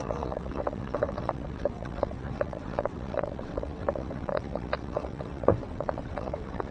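Small irregular ticks and clicks of water lapping against a small outrigger boat's hull and floats, over a low rumble, with one sharper knock a little before six seconds in.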